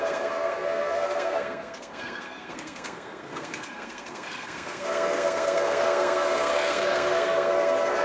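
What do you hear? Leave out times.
Steam locomotive whistle blown in two long blasts.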